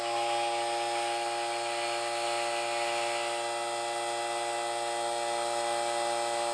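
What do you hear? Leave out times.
A steady machine hum of several even tones.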